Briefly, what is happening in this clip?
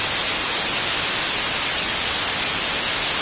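Steady, even hiss of an untuned television's static, with no break or change.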